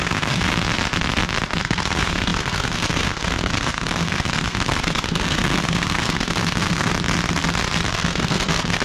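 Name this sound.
firecrackers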